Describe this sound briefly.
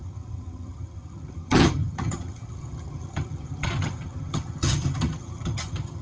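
Wooden knocks and thumps of a cabin door and interior joinery being bumped.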